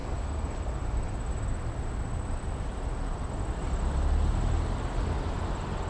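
Outdoor street ambience: a low, uneven rumble under a soft hiss, with a faint, steady, high-pitched thin tone above it.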